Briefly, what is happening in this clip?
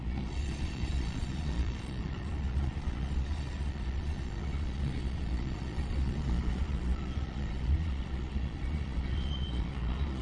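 Covered hopper cars of a Union Pacific manifest freight train rolling past: a steady low rumble of wheels on rail.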